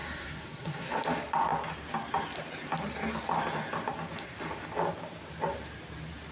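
Small magnetic metal balls clicking faintly and irregularly as they are nudged against each other and the cardboard board.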